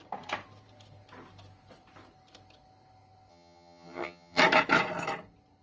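Metal tools and pump parts being handled: a few light clicks and knocks, then a loud clatter lasting about a second near the end.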